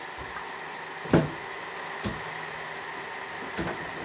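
Three dull knocks in the wooden under-sink cabinet, the loudest about a second in, over a steady low hum.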